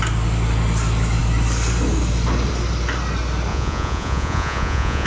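Hitachi excavator's diesel engine running steadily with a low hum, the deeper part of the hum easing about halfway through. A few light clicks and one sharper knock near the end.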